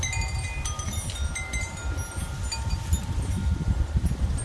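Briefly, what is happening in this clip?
Wind chimes ringing in irregular clusters of clear, sustained tones as gusts stir them, over a low rumble of wind buffeting the microphone.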